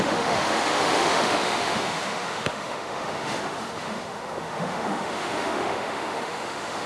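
Small sea waves breaking and washing up a sandy beach: a steady surf wash that swells about a second in and then slowly eases off.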